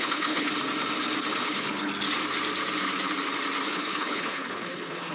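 Drill press motor running steadily with a constant hum while its cutter works a clamped steel part.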